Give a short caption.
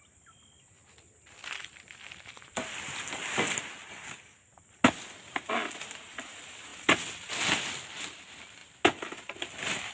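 Pole-mounted harvesting sickle hacking and sawing through oil palm frond stalks and fruit-bunch stems high in the palm, in repeated bursts of scraping, cracking and rustling with short quiet gaps between. A steady high insect whine runs underneath.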